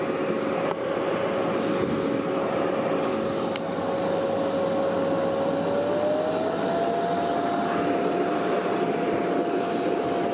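Philips Performer Ultimate bagged canister vacuum cleaner running with its nozzle on carpet: a loud, steady rush of suction with a whine that steps up a little in pitch about halfway through.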